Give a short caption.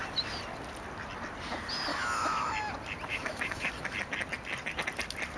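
Mallard ducks quacking, with gulls calling among them.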